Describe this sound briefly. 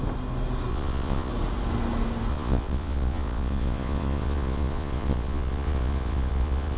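Race car engine running hard on track, its pitch climbing and falling repeatedly as it accelerates and shifts, over a loud, steady low rumble.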